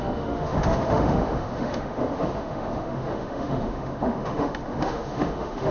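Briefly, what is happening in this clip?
Tram running along its track.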